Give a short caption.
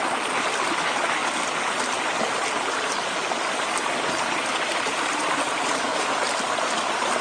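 Small stream steadily rushing and splashing as it pours over rocks and leaf litter.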